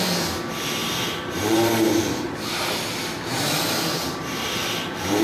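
Forceful, noisy breathing through the nose with one nostril held closed, in a steady rhythm of roughly one stroke a second, as in alternate-nostril pranayama. A short voiced sound breaks in about one and a half seconds in and again near the end.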